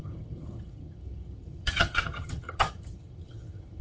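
Hard plastic graded-card slabs being handled: a quick cluster of sharp clicks about two seconds in, lasting about a second, over faint room noise.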